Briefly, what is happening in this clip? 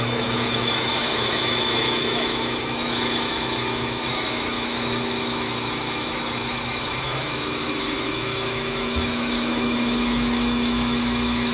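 CNC wood lathe machining a spinning wooden workpiece, its cutter and router spindle shaving the wood. A steady machining noise with a motor whine whose pitch shifts a few times as the cut changes.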